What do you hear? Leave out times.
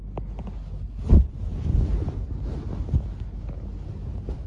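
A cat pawing and scratching at a quilt close to the camera: fabric rustling with a few soft thumps.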